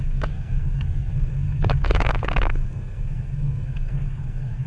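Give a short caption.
A car driving slowly on a paved road, heard from inside the cabin: a steady low rumble of engine and tyres.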